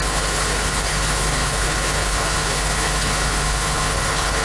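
A steady electrical hum and buzz made of many fixed tones, with faint voices chattering in the background.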